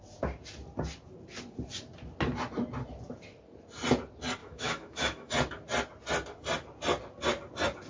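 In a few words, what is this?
scissors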